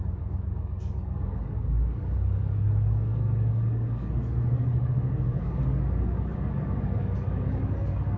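An ET122 diesel railcar's engine, heard from the driver's cab, running at idle, then revving up about one and a half seconds in as the train pulls away from the platform. A rising whine comes in near the end as it gathers speed.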